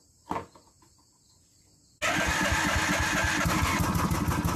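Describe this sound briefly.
The log splitter's 15.5-horsepower engine is started with its key: five short bursts of cranking and firing with pauses between them.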